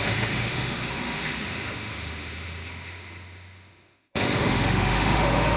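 Road traffic at a railway level crossing: vehicles passing, with a motorcycle crossing the rails, fading out to a brief silence about four seconds in. Then a tanker truck's engine comes in with a low rumble as it rolls over the tracks.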